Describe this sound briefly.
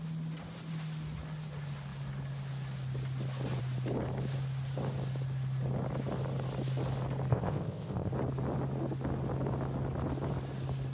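A motorboat engine running steadily at a low pitch, with wind buffeting the microphone and water rushing past in gusts.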